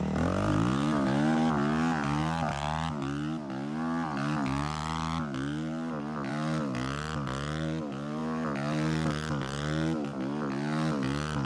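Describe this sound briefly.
A Honda Grom's swapped-in CBR250R single-cylinder engine is held at high, steady revs during a burnout.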